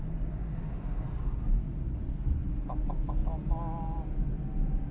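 A 1982 Renault 9 being driven: steady low engine and road rumble. A few short high pitched notes and a brief wavering tone come a little past halfway.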